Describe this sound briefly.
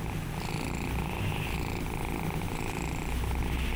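Kitten purring faintly and steadily while being stroked, the purr swelling and fading with each breath in and out.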